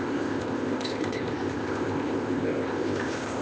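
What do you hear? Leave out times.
Steady low background hum.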